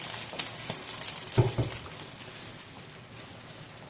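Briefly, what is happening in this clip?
Water sizzling in a hot non-stick wok over spices and fish pieces just after a splash of water is poured in, the sizzle dying down as the pan cools.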